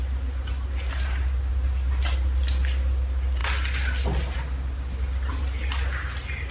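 Footsteps climbing a concrete staircase littered with debris: irregular scuffs and crunches over a low, steady rumble.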